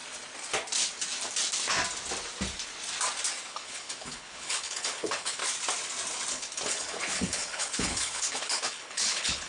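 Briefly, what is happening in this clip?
Irregular clicks, taps and rustles of hands fastening a thin strand of colour-changing LED string lights along a wooden beam.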